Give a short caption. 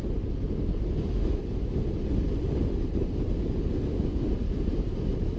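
Onboard riding sound of a BMW F 700 GS motorcycle: steady wind rumble on the microphone over the bike's running engine.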